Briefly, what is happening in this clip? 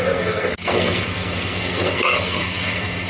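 A metal spoon clinks and scrapes against a metal cooking pan of mutton udder masala.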